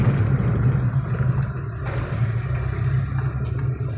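Car engine and road noise heard from inside the cabin while driving: a steady low hum.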